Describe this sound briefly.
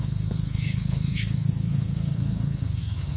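Insects, most likely cicadas, droning steadily and high-pitched over a low steady hum.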